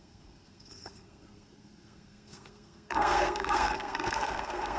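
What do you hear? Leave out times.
Traxxas Slash Ultimate RC truck driving, its brushless motor and drivetrain giving a steady whine, with rattling and sharp clicks from the chassis.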